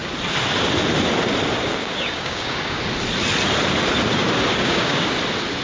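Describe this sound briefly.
Sea waves breaking and washing up a shingle beach.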